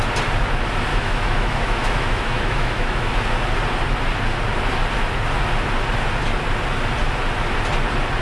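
Steady low rumble of a large ferry's engines and propellers under way, with the rush of its churning wake water.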